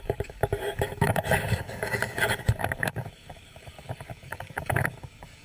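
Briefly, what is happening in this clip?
Handling noise from a GoPro camera in its housing as it is gripped and moved by hand.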